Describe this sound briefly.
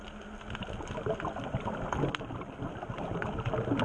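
Underwater sound picked up by a submerged camera: a muffled, continuous rushing of water that swells and dips, with many small crackling clicks scattered through it.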